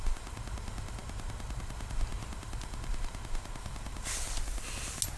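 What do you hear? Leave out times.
Wind buffeting the microphone in a steady low rumble.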